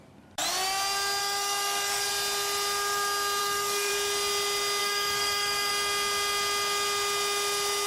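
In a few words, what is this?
router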